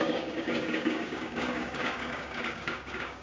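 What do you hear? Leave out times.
Ford 2N tractor's four-cylinder flathead engine running as the tractor is driven, its speed rising and falling. It runs smoothly now that the tractor has been split and put back together.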